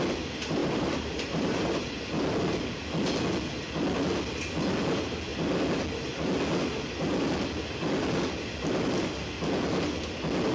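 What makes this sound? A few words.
train wagons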